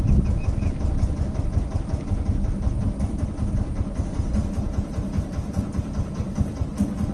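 A motor running steadily with a low rumble and a faint high hiss over it.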